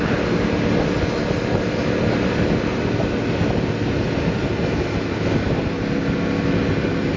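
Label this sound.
motorcycle engine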